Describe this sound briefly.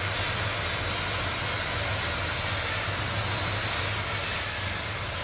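Artificial rain system spraying water over insulators in a high-voltage test lab: a steady, even hiss over a constant low hum.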